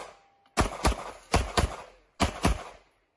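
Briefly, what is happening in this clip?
Handgun fired in quick pairs.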